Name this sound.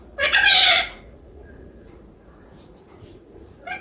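parakeet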